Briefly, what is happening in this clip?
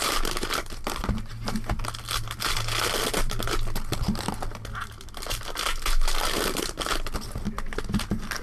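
Cellophane trading-card pack wrappers being torn open and crinkled by hand, in irregular crackling bursts.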